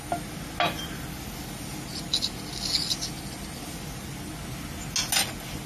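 A few sharp, light clicks of glassware and a small metal tool being handled on a countertop: one about a second in, faint ticking in the middle, then two quick clicks near the end and a soft bump.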